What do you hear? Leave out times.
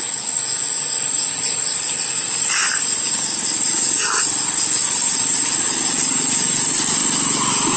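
Steady high-pitched drone of insects in the forest, with scattered faint clicks and rustles from the branches and a brief faint call late on.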